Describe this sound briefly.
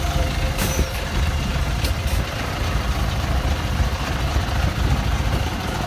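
A PAZ Vector Next city bus's engine idling with a steady low rumble at the stop.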